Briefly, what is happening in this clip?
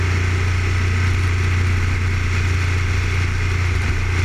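2000 Aprilia RSV Mille R's 998 cc V-twin engine running as the bike rides along, its pitch rising and falling gently, under a heavy, fluttering rumble of wind on the fairing-mounted camera's microphone.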